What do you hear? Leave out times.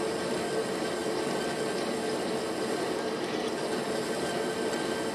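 Metal lathe running steadily while a cutting tool turns an ISO 30 tool spindle under flood coolant: an unbroken mix of machine hum and cutting noise.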